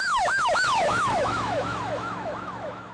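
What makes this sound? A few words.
siren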